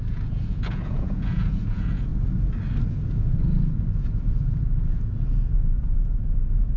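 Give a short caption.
Car driving at low speed, heard from inside the cabin: a steady low engine and road rumble, with a few faint clicks and knocks over it.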